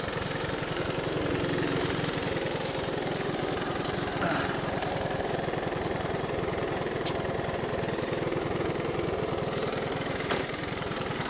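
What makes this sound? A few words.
ATV engine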